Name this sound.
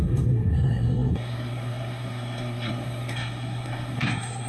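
ambience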